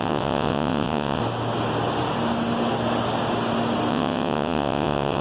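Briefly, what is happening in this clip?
CPTM series 8500 electric multiple unit standing at the platform, its on-board equipment giving a steady hum over a constant rushing noise.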